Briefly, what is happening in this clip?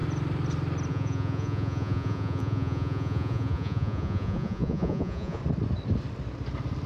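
A road vehicle's engine running at a steady pitch while on the move, over a steady rush of road and wind noise. Wind buffets the microphone in two gusts.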